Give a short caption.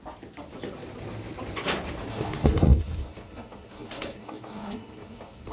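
A flock of domestic pigeons cooing low while they jostle and flap their wings.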